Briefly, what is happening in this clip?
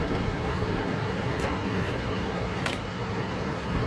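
Camping gear in plastic bags being taken out of a duffel bag and set down on a tarp.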